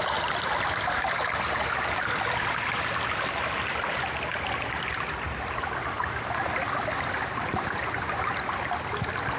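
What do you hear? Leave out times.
Shallow stream water running over flat rock slabs, a steady even rush of water.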